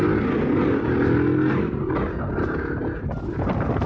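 Small motorcycle engine running under way, even for about two seconds, then sputtering and misfiring unevenly. The rider suspects the CDI ignition unit he installed that day.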